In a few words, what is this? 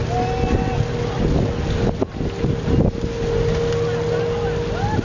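outboard motor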